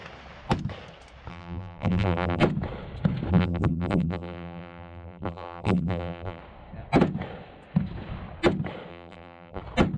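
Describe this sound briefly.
Gunshots from an AR-15-style rifle fired one at a time, mixed with other rifles along the firing line: a string of irregularly spaced sharp cracks, some close and loud, others fainter.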